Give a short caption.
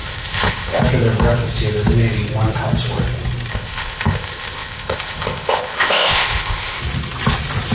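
Nasi goreng (fried rice) sizzling in a frying pan as a wooden spatula stirs and turns it.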